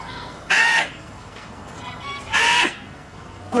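A bird cawing: two loud calls, each about a third of a second long and about two seconds apart.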